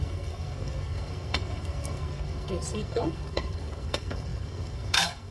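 Cubed cheese being scraped with a wooden spoon out of a container into a simmering clay pot: scattered light clicks and scrapes over a steady low rumble, with two louder scraping rushes near the end.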